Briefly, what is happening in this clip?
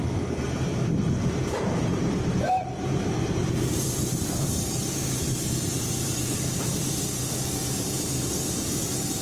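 Chichibu Railway Deki 300-class electric locomotive standing with a steady hum from its air compressor, broken by two brief rising squeals and a falling whine.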